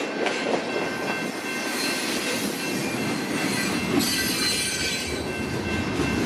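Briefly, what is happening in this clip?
Freight cars (tank cars, covered hoppers and boxcars) rolling past close by: a steady rumble and clatter of steel wheels on the rails, with a steady high-pitched tone over it and brief bursts of higher hiss from the wheels now and then.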